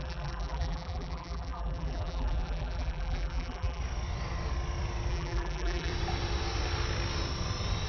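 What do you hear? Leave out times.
Ikarus Eco 7 electric RC helicopter flying circuits: a steady high whine from the motor and gears over the swish of the rotor.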